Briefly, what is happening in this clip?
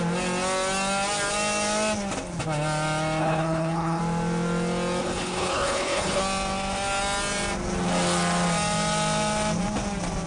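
Mazda Miata race car's four-cylinder engine at racing load, heard from inside the stripped cabin. Its note climbs in pitch and breaks off or falls back several times as the car accelerates, shifts and lifts for corners, over steady wind and road noise.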